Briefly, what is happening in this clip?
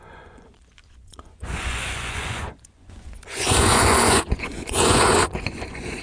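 Close-miked eating of instant ramyeon: several rushing slurps of noodles.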